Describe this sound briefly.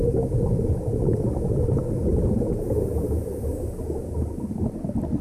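Scuba diver's breathing picked up underwater by the camera: a continuous low rumble and gurgle of exhaled bubbles from the regulator, with a few short hisses of inhalation.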